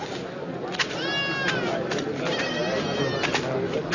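Two high-pitched goat bleats, the first falling in pitch and the second held for about a second. Behind them are a low murmur of distant voices and a few sharp clicks.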